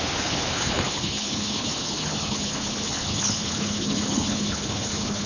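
Cicadas droning in a steady, high, even buzz, with a brief high chirp about three seconds in.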